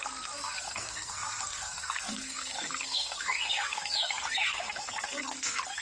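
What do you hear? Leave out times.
Water pouring from a miniature hand pump's spout and trickling down a small metal channel, with birds chirping in the background.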